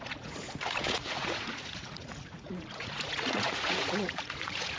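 Water splashing as a hooked redfish thrashes at the surface right beside the boat, in a few bouts, the loudest about three and a half seconds in.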